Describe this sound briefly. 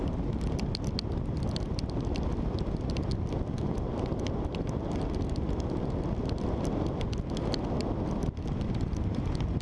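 Steady wind rush buffeting a bike-mounted action camera's microphone while riding at speed in rain, with a constant fine crackle of raindrops striking the camera.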